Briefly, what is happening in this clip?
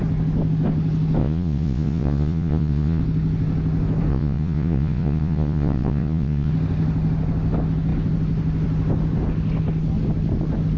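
River boat's engine running with a steady, unchanging drone, with wind and water rushing past.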